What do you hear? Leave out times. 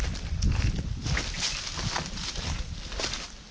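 Footsteps crunching and rustling through thick dry fallen leaves on a steep slope, with many irregular crackles.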